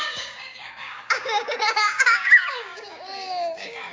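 A toddler laughing hard, high-pitched giggles breaking into a run of loud belly laughs about one and a half seconds in.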